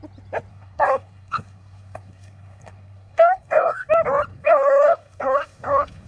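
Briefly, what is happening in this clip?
Beagle hounds baying while running a rabbit's scent line.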